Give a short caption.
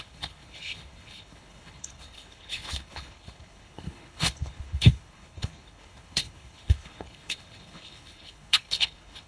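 Irregular light taps and clicks.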